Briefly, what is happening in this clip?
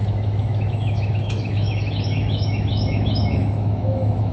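Outdoor ambience at a wooded yard edge.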